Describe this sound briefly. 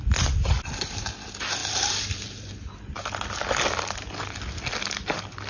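Slime being squished, pressed and pulled by hand, a steady run of sticky crackles and small clicks.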